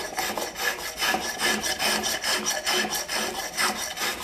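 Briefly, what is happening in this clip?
Hand tools working a wooden tool handle in rapid repeated strokes.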